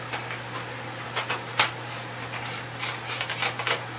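Scattered light clicks and ticks of an aluminum cap being screwed by hand onto a Vortec cold air gun's tube, over a faint steady hum.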